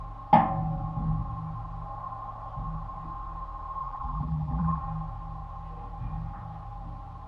Antalieptė, Lithuania, old hanging bridge
hanging bridge with a sign "No Trespass" (but the locals still walk through it). Geophone on some support wires.
Utenos apskritis, Lietuva, 15 May 2020